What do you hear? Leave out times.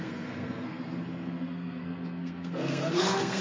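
Class 171 Turbostar diesel unit running away from the crossing, its engine note fading.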